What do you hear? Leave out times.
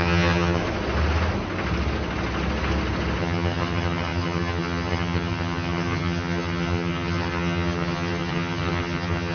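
1996 GMC K3500's 6.5-litre V8 diesel idling just after its fuel system was bled.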